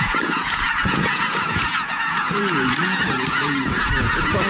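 Many geese honking as large flocks fly over, a dense steady chorus of overlapping calls, with a few nearer, clearer honks in the second half.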